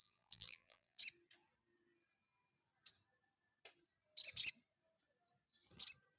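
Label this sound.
sunbird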